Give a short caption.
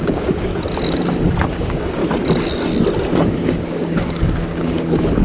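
Wind buffeting the microphone and choppy water slapping against a Sea-Doo Fish Pro's hull.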